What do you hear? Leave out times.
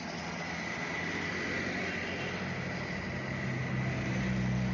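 Road traffic going by close at hand.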